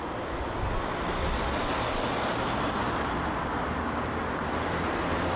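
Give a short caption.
City street traffic: a steady wash of cars passing, swelling and fading as vehicles go by.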